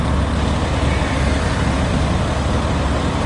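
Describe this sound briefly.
Steady low rumble of idling diesel fire engines.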